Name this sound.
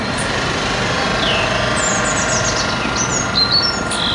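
train doors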